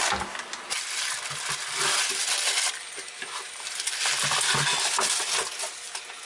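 Plastic bags and bubble wrap crinkling and rustling as they are handled, with soft irregular crackles and small clicks.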